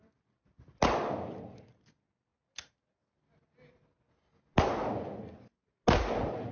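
Three pistol shots, the first about half a second in and the last two close together near the end, each with a long echo trailing off for most of a second; a shorter, sharper crack comes between the first two.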